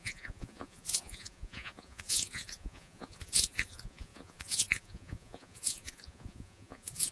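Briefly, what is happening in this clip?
Close-up ASMR mouth sounds.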